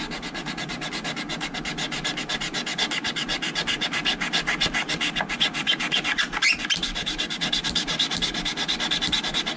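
Skiving knife shaving the end of a new leather welt strip in quick, rhythmic short strokes, tapering it down to a thin edge. A few louder scrapes come about six and a half seconds in.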